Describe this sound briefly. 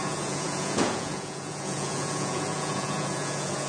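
Steady hiss with a low hum of workshop background noise, with a few light metallic knocks and clicks as a camshaft and caliper are handled on a steel bench.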